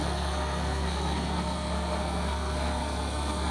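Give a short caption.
Allis-Chalmers 2900 six-cylinder diesel engine of an Allis-Chalmers 190XT tractor running steadily at idle.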